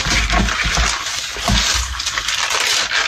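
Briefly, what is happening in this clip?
Paper rustling and crinkling as a stack of torn, folded paper pages and a sheet of brown paper are handled and pressed flat.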